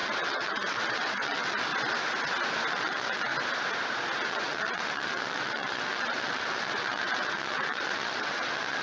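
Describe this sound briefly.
Heavy rain pouring down onto pavement and a flooded street, a dense, even hiss that holds without a break.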